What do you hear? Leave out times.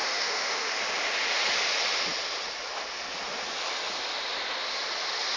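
Sea surf breaking on the shore.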